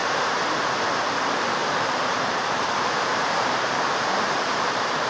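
Heavy tropical rain pouring down in strong wind: a steady, even rushing hiss.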